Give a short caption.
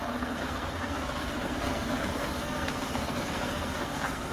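Small petrol engine of a portable drum concrete mixer running steadily.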